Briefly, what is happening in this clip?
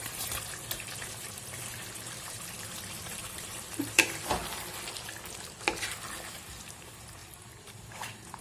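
Thin curry simmering in a wok with a faint steady bubbling hiss, while fried rohu fish pieces are added and stirred in, with about eight short knocks of the fish and spatula against the pan.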